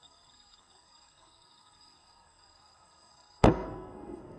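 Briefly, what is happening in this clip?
Firework aerial shell launched from its mortar tube.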